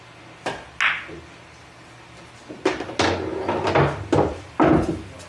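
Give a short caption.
Pool balls clacking and knocking on a pool table.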